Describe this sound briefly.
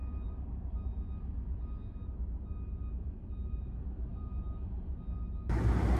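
Truck reversing alarm beeping in a steady on-off rhythm over a low diesel engine rumble as the loaded trailer is backed.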